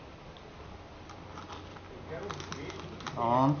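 Scissors snipping through the seal on a cardboard camera box: one sharp snip right at the start, then a few faint clicks. A voice joins about two and a half seconds in.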